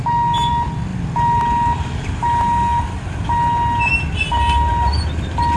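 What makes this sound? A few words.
crossing buzzer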